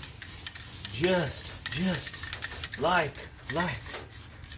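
Aerosol can of high-heat paint hissing in short sprays against a truck's brake booster. A voice hums four short notes that rise and fall between the sprays.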